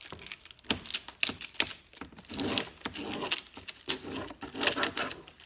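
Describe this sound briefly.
Plastic backing sheet of a Prima rub-on transfer crinkling and being rubbed down onto a painted surface, in irregular scratchy strokes.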